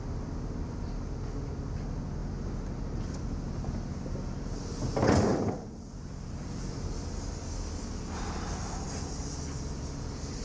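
A piece of scrap metal is heaved into a scrap bin, with one loud clatter about five seconds in, over a steady low rumble.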